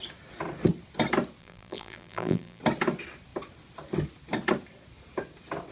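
Chiropractic adjustment of the sacrum and sacroiliac joints, hands thrusting on the pelvis of a patient lying face-down on a padded adjusting table. A string of sharp knocks and clicks, a second or so apart.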